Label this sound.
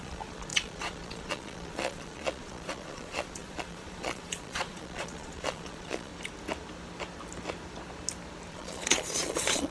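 chewing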